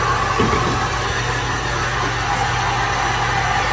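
Corded heat gun running steadily, blowing hot air to dry a coat of paint.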